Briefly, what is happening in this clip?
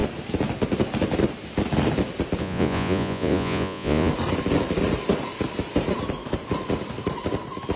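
Fireworks going off all around: dense, continuous rapid-fire crackling and popping of firecrackers and spark fountains.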